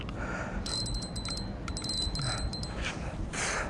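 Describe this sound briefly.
Spinning reel's drag clicking in three short, rapid runs with a thin ring as the hooked ray pulls line off, with a brief rush of noise just before the last run.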